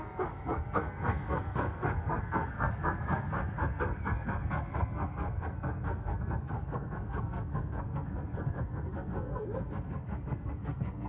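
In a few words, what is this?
steam locomotive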